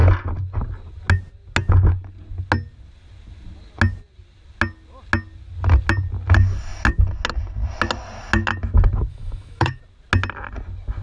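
A long run of sharp, irregular clicks and knocks, about two a second, with a short hiss partway through.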